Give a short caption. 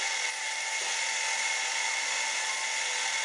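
Warco Super Mini Lathe running steadily, its brushless motor and spindle giving an even high-pitched whine, while the tool takes a light cut on a short aluminium bar held in the three-jaw chuck.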